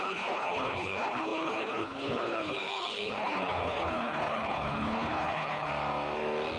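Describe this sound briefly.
Engine-driven branch shredder running under load, its engine note dipping and recovering again and again as branches are fed in and chewed through.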